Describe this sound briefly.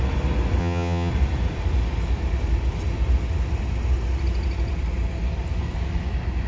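CSX freight train of covered hopper cars rolling by, a steady low rumble of wheels on rail that slowly fades as the cars move away.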